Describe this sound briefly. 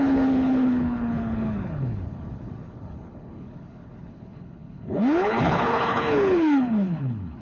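Motorcycle engine and passing traffic heard through a rider's helmet camera.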